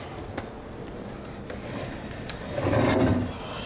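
A wooden Adirondack chair being handled: a few faint knocks, then a louder scrape and creak of wood about three seconds in as the chair is tipped upright.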